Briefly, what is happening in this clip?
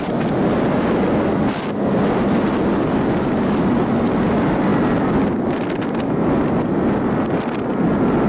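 Battery-powered model UAV in flight, with a steady rushing of air.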